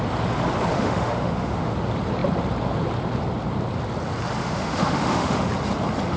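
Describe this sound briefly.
Steady low drone of a passing small container ship's engine, mixed with constant wind noise on the microphone and the sound of waves.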